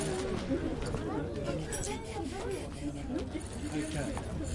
Timegun at the Roundhouse, Fremantle
Timegun sounding at the Roundhouse